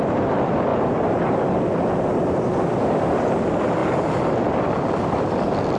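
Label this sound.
wind noise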